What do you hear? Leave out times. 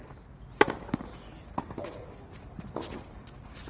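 Tennis rally on a hard court.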